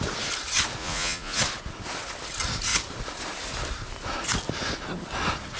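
Avalanche shovel digging into packed avalanche snow: repeated scoops and throws of snow in irregular strokes, about one every second, while digging down to a buried victim marked by a probe strike.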